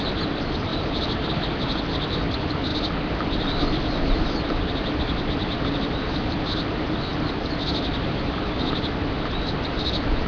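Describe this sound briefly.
Female great tit on her eggs, repeatedly hissing in the species' defensive display at the nest against an intruder, over a steady background hiss.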